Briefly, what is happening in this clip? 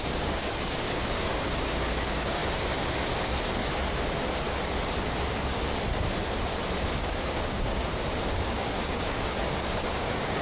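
Heavy storm rain pouring down as a steady, even hiss.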